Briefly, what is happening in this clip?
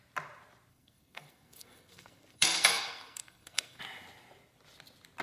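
Small clicks and rustling from hands working on a scooter's wiring.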